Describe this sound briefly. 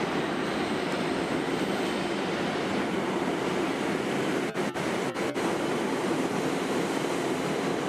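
A NYC Subway 1 train of R62A cars pulls into the station and rolls past, with a steady heavy rumble from its wheels and running gear.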